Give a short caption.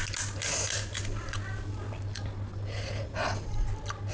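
Close-miked chewing of a mouthful of chowmein noodles.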